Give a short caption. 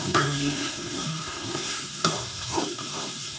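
Wooden spatula stirring a grated-coconut and leaf mixture frying in a nonstick wok, over a steady sizzle, with a few sharper scrapes and knocks of the spatula against the pan.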